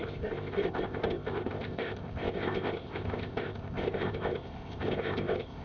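Forklift forks being kicked along the carriage bar, the steel fork hooks scraping and clanking in about six short bursts. A steady low engine hum runs underneath.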